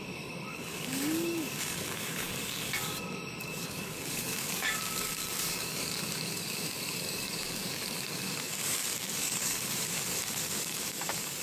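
Slices of beef rib meat sizzling steadily on a hot round griddle pan, with two light metallic clinks about two and a half and four and a half seconds in.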